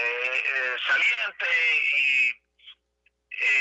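A man speaking over a telephone line, with a thin, tinny tone. The speech breaks off for about a second near the end, then resumes.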